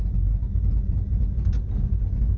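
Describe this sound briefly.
The OBS drag truck's engine running steadily, heard from inside its stripped, caged cab.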